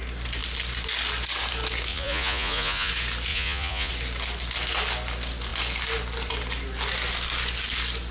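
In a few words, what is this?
cellophane wrapper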